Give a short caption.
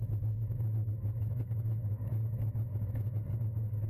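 Loud, steady low rumble of wind buffeting and road vibration picked up by a handlebar-mounted GoPro Hero 2 in its housing while cycling.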